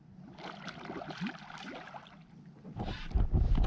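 Water splashing and lapping around a kayak. About three seconds in it gives way to louder low knocks and rumbling as the kayak and its camera are jostled.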